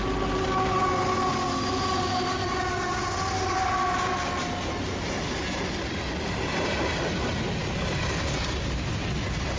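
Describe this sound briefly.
CSX freight train passing close by, led by a GP39-2 diesel locomotive.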